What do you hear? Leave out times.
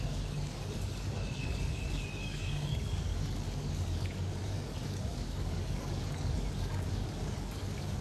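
Steady rain shower falling on a wet street and pavement, an even hiss of rain with a low rumble underneath.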